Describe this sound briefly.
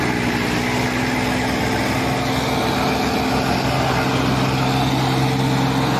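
Swaraj 855 FE tractor's three-cylinder diesel engine running steadily under load, pulling a trolley heaped with sand.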